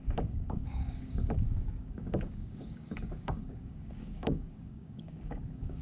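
Small waves lapping and slapping against a fishing kayak's hull, heard as a low rumble with irregular light knocks; the sharpest comes about four and a half seconds in.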